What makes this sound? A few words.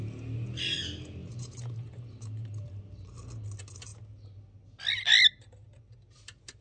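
cockatiel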